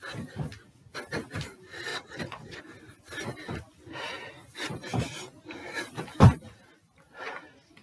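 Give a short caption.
Feet landing on the stairs as a man jumps up a staircase one step at a time: a string of irregular thuds.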